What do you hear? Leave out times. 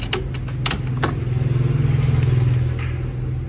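Sharp plastic clicks and snaps, about eight of them, as the print head is seated in the carriage of a Canon G-series ink-tank printer and its locking cover is handled.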